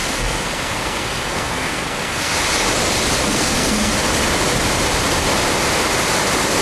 Sidi Ifni, Hotel Ait Baamrane, Ocean
Africa, Morocco, ocean